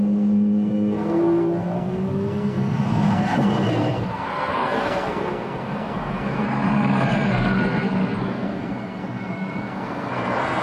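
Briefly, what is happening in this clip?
A convoy of supercars, among them the Apollo Project EVO hypercar with its V12, driving past one after another. The engine notes rise and fall in pitch as each car comes by and goes away.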